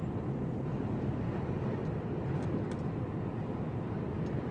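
Steady running noise inside an HGV lorry's cab at road speed: the diesel engine's drone mixed with tyre and road noise.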